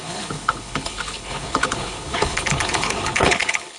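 Irregular light clicks and taps, a few per second, over a faint low background rumble.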